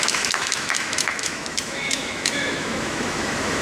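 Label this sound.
crowd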